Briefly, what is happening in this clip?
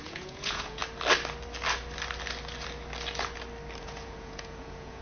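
A foil trading-card pack being cut open with scissors and peeled apart by hand.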